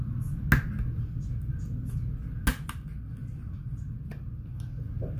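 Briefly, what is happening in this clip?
Sharp plastic clicks as a guitar pick pries around the edge of a CAT S48c rugged phone and the back cover's clips pop loose.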